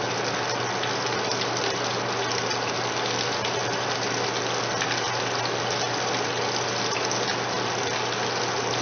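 Flour-coated boneless chicken cubes deep-frying in hot cooking oil in a wok: a steady, even sizzle.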